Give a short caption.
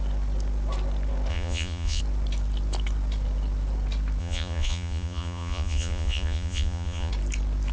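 Close-miked eating sounds of rice and fish curry eaten by hand: chewing with scattered small, wet clicks from the mouth and fingers. A steady low hum runs underneath.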